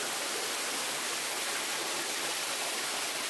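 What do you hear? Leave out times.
Small waterfall: water rushing with a steady, unbroken noise.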